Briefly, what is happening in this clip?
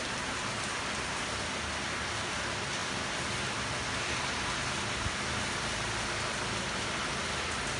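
Heavy rain falling steadily, an even hiss.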